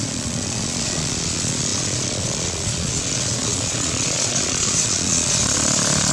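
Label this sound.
motorbike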